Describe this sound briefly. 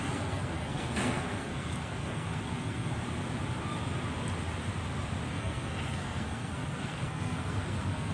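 Steady background road traffic noise with a low rumble, and a few faint clicks.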